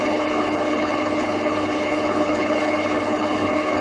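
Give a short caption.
Drilling machine running steadily with a twist drill cutting down into a steel channel section: a constant machine hum carrying several held tones.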